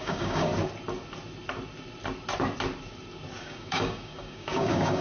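Wooden spoon stirring rice in a frying pan, with scattered light knocks and scrapes of the spoon against the pan.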